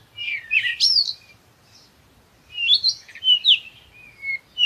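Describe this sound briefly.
Small birds chirping and twittering.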